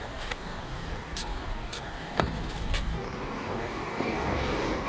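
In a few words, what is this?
vehicle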